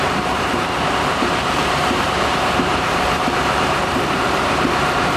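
Engine of a tracked pile-driving rig running steadily at a constant pitch, with a faint steady whine over it and no hammer blows.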